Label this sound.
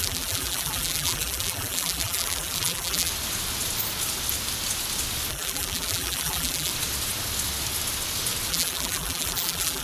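noise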